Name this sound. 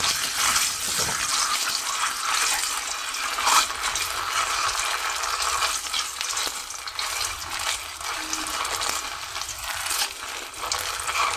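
frying eggs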